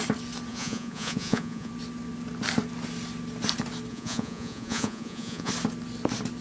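Solid paint-crayon marker scraping across paper in short, irregular strokes as letters are drawn, over a steady low hum.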